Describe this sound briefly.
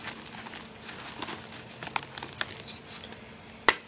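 Blocks of fresh and reformed gym chalk being crushed and crumbled by hand into loose chalk powder: an irregular run of dry crunching and crumbling, with sharper cracks now and then.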